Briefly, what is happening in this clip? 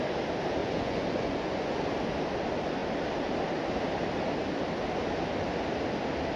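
Fast-flowing river rushing over rapids: a steady, loud wash of moving water with no breaks.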